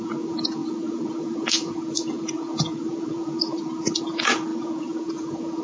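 Glass nail polish bottles being handled and set down, giving a few light clicks, the clearest about one and a half seconds in and a louder one about halfway through.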